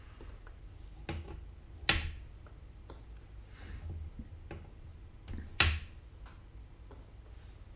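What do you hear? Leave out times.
Flush cutters snipping off the protruding leads of newly soldered capacitors on a motherboard's underside.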